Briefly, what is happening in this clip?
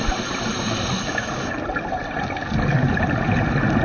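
Scuba diver breathing underwater through a regulator: long rumbling bursts of exhaled bubbles.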